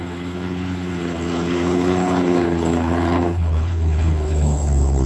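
Peugeot 208 rally car engine approaching and passing close at speed. The note grows louder, then drops in pitch about three and a half seconds in as the car goes by, leaving a heavy low rumble as it pulls away.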